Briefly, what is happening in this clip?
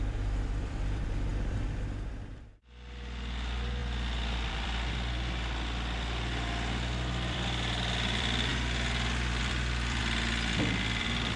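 Kioti CK3510 compact tractor's three-cylinder diesel engine running steadily while its front loader works, heard first from inside the cab.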